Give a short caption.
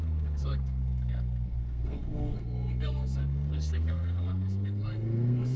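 Opel Corsa OPC's 1.6 turbo four-cylinder engine heard from inside the cabin while driving, its note falling and rising with the throttle.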